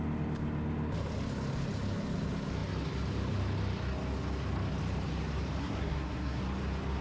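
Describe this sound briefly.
Gas chainsaw running in the tree, mostly held at full throttle while cutting.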